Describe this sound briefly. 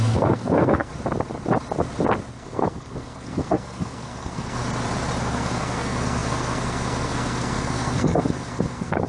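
Mack E7 12-litre inline-six turbo diesel of a Mack CV713 dump truck running, its engine note shifting up and down several times, with rattles and knocks throughout.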